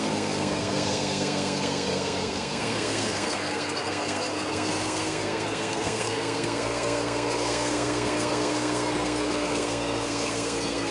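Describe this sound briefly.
The small motor of a miniature model wheat thresher running steadily, its whine slowly rising and falling in pitch.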